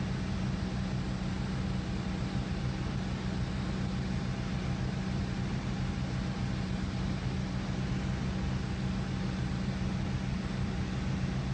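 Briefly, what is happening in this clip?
Cabin noise of a Bell 430 twin-turbine helicopter in forward flight: a steady, loud drone of engines and rotor with a low hum.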